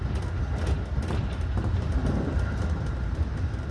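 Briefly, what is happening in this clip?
JR 211 series 5000 electric train running steadily at speed, heard from inside the front car: a continuous low rumble of wheels on rails, with scattered sharp clicks.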